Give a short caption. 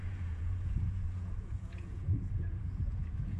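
Boat engine idling with a steady low hum, overlaid by irregular low rumbles and thumps of wind and handling on the microphone.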